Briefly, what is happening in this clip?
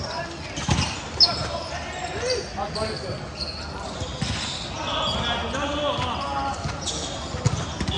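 Indoor volleyball game in a large, echoing hall.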